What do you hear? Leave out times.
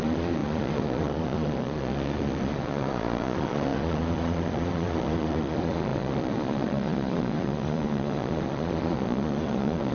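Rotax 912 UL 80 hp flat-four engine and propeller of a Fascination ultralight running steadily at cruise power, about 5000 rpm, heard from inside the cockpit with wind noise.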